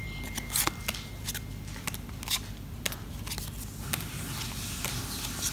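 Pokémon trading cards being flipped through by hand, quiet clicks and slaps as the cards slide over one another in the stack.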